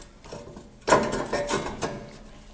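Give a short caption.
Loose steel cab sheet-metal parts of a tractor clanking and rattling as they are handled and fitted in place.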